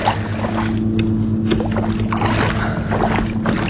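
River water rushing and splashing at the bank, with scattered small clicks and a steady low hum that grows fuller about a second in.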